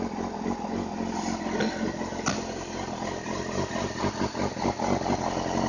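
Kawasaki sport motorcycle engine idling steadily while still cold and warming up, with a single sharp click about two seconds in.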